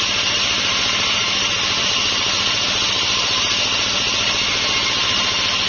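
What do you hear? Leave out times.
Homemade band sawmill running and ripping long mahogany boards, a steady, unbroken machine sound of blade and motor with no pauses.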